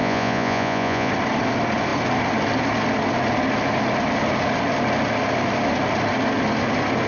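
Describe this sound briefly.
Clausing 12-inch lathe with a 3-horsepower motor running at about 200–300 RPM while an annular cutter cuts into an aluminium bar: a loud, steady machining noise.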